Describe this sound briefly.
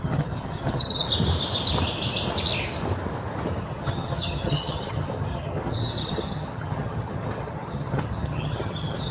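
Songbirds singing and calling.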